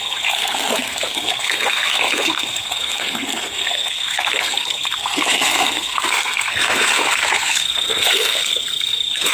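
Water splashing and sloshing around the legs of a person wading through shallow water, in irregular strokes.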